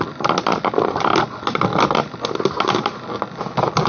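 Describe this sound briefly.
Handling noise from a camera being raised and adjusted on a tripod.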